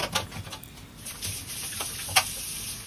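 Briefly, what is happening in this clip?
Tap water running into a stainless-steel sink, with scattered splashes and knocks as the area beside it is scrubbed and rinsed.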